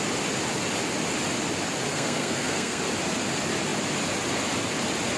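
Steady rushing of water tumbling over the rocks of a stream and small waterfall.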